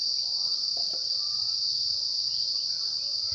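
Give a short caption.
Crickets chirring in a steady, high-pitched chorus.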